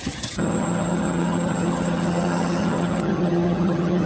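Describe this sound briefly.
A crepe being cooked in a nonstick frying pan: a plastic spatula scrapes under it and the pan sizzles faintly with scattered small ticks.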